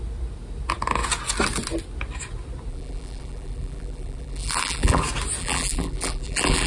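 Handling a children's picture book: faint rustling about half a second in, then sharper clacks and rustles from about four and a half seconds in as the book is put down and another picked up.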